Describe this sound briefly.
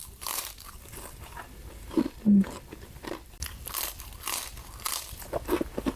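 Close-up crunching and chewing of a crispy white kerupuk cracker, eaten with rice: a handful of sharp crackly bites spread through, over softer wet chewing.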